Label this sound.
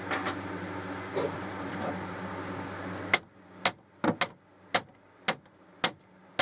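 lift motor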